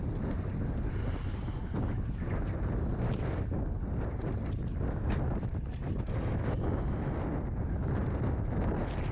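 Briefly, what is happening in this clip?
Wind buffeting the microphone on an open boat deck, over a steady wash of sea and boat noise, with scattered sharp clicks.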